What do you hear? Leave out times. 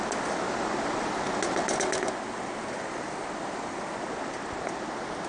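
Chicken and rice sizzling in a frying pan over campfire coals while being stirred with a wooden spoon, with scattered knocks and scrapes of the spoon on the pan.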